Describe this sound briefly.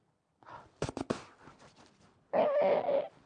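A man coughing and clearing his throat.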